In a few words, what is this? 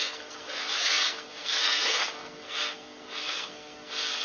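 RC crawler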